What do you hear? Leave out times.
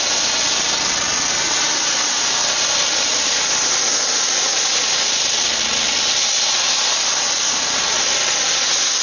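Pressure washer wand spraying a fan-shaped jet of water onto a cover to rinse off the cleaner: a loud, steady hiss of spray.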